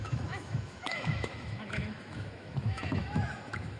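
Badminton rally: rackets strike the shuttlecock with sharp cracks, the loudest about a second in and again near three seconds. Between them come short squeaks of shoes on the court mat and the thud of footsteps.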